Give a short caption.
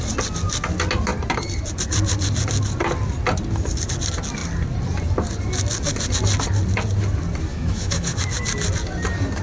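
Kitchen knife slicing a handful of leafy greens held in the palm.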